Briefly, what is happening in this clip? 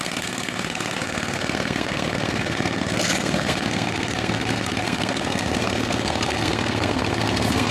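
Motorboat engine idling steadily with a fast, even run of firing pulses.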